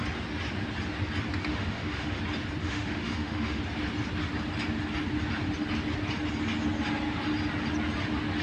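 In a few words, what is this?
electric locomotive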